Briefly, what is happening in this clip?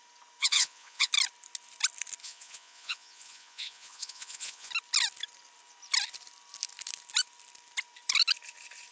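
Paper Jello powder packets being crinkled, torn and squeezed out by hand over a plastic tub, in short sharp crackles and squeaks.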